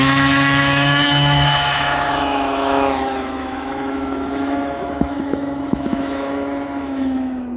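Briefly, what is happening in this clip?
Electric motor and propeller of a homebuilt pusher RC foamboard plane in flight: a 2212 1400kv brushless motor giving a steady, high propeller whine that fades as the plane flies away.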